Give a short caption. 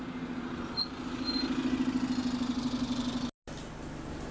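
Alexander Dennis Enviro200 single-deck bus's diesel engine, growing louder as the bus approaches and pulls in, with two short high brake squeaks as it stops.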